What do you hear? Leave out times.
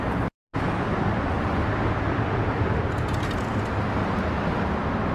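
Steady road traffic noise.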